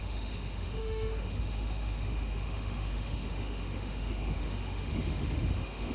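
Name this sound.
tractor engine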